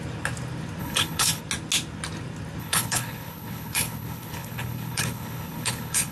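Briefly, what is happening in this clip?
Metal spoon clinking against a ceramic bowl while mixing pork spare ribs in their marinade.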